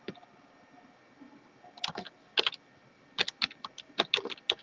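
Typing on a computer keyboard: a couple of keystrokes about two seconds in, then a quicker run of keystrokes over the last second and a half.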